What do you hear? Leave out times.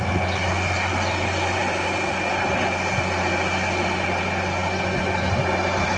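Wheeled hydraulic excavator's diesel engine running steadily while it swings and digs sand, with a thin steady high whine over the engine's low hum.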